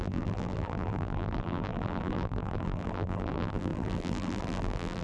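Strong wind buffeting an action camera's microphone out on the open sea, a steady low rumble over the rush and hiss of choppy water and spray.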